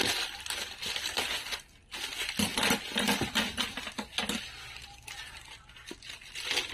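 Plastic courier mailer bag crinkling and rustling in irregular bursts as hands handle and press on it.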